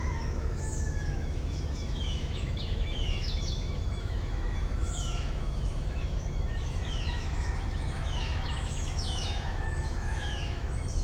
Singing birds all over the place very early in the morning.
For a better audio resolution and other audios around this region take a look in here:
José Manuel Páez M.
Villavicencio, Meta, Colombia, 6 January 2016